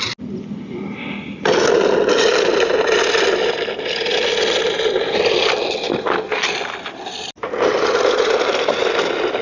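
Small remote-control toy truck driving over rough asphalt: a steady scraping rattle from its plastic wheels and toy motor. It starts about two seconds in and breaks off for a moment shortly before the end.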